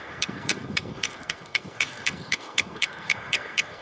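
Steel striker struck down a flint in quick, even strokes, making sharp metallic clicks about four times a second, about fifteen in all, to throw sparks for a flint-and-steel fire.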